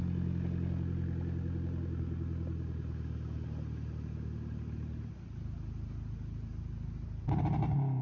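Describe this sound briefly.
Toyota Hilux pickup's engine pulling steadily in low gear as the truck crawls up a dirt slope.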